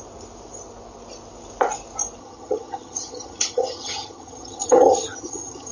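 Wooden spatula stirring a thick masala fry in a nonstick kadai, with a few soft scrapes and knocks against the pan, the loudest about five seconds in.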